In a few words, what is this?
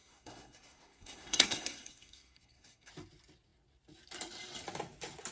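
guitar strings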